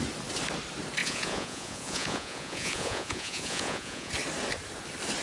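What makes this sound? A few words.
footsteps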